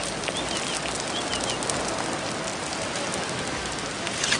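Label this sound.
outdoor ambience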